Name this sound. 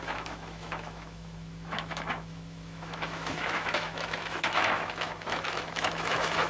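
paper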